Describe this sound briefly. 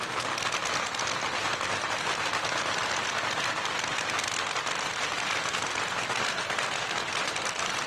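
Drag-racing engine running steadily, a loud, dense crackle with no clear pitch that holds without a break.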